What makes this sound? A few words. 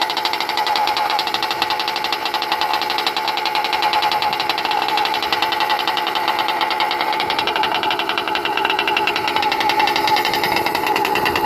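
RC car engine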